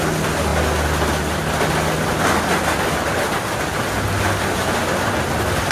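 A steady rushing background noise with a faint low hum. About five and a half seconds in come two sharp clinks close together as a metal ladle is set down on a plate.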